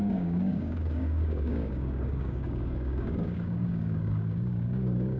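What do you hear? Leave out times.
Dirt bike engine running under way, its pitch rising and falling again and again as the throttle is opened and closed.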